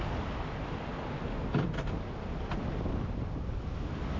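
Surf washing over and around rocks, with wind buffeting the microphone. A few sharp knocks about two seconds in, and one more shortly after.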